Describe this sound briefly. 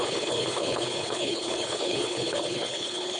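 Electric hand mixer running at medium speed, its beaters ticking and rattling in a bowl as they whip egg and sugar until foamy and pale.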